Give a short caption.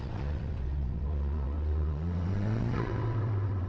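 Ford Focus RS Mk3's turbocharged 2.3-litre four-cylinder engine accelerating through the gears along a twisty road, under heavy wind and road noise on the microphone.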